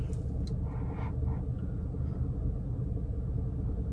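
Steady low hum inside a parked car's cabin, with a few faint soft handling sounds about a second in as a drink is lifted to sip.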